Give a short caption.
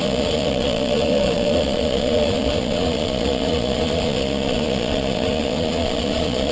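Steady rush of airflow heard inside a glider cockpit in flight, with a steady hum underneath.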